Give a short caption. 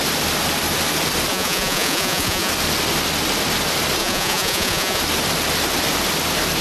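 Steady rushing of falling water, a waterfall's constant roar.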